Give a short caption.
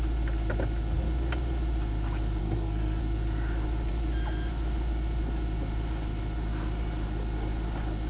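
Car engine and road noise heard from a dashboard camera inside the cabin: a steady low rumble.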